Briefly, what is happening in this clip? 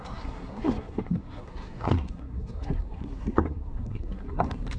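Sea water lapping and slapping against the hull of a drifting jet ski, in irregular short slaps over a steady low rumble.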